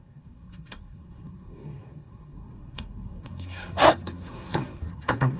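Scissors snipping stray threads from the cut edge of layered fabric, a few faint snips, then louder rustles and knocks in the second half as the fabric is handled and the scissors are put down on the table.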